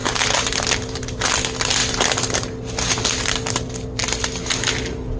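Small clear plastic bags of diamond painting drills crinkling in irregular rustles as a strip of them is handled and turned over by hand.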